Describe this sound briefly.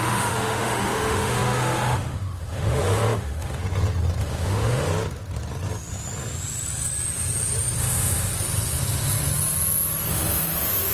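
Lifted mud-bog trucks' engines running hard at high revs as they plough through deep mud, one after another.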